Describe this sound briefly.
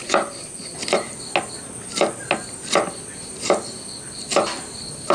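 Kitchen knife chopping stacked slices of peeled tender bamboo shoot into small cubes on a wooden board: about ten sharp, unevenly spaced knocks of the blade against the board.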